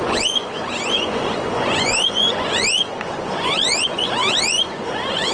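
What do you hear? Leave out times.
Young guinea pigs squeaking.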